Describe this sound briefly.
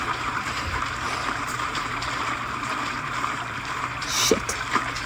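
Stream ambience: steady running water.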